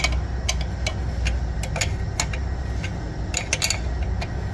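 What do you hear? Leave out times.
Scattered metallic clicks and clinks of a bearing puller being set into a flywheel's pilot needle bearing and turned with an open-end spanner, over a steady low hum.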